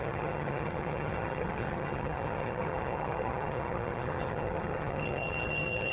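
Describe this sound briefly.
Cabin noise of an Optare Versa single-deck bus under way.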